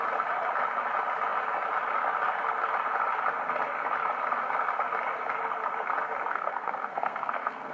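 Audience applause in an arena: steady, dense clapping.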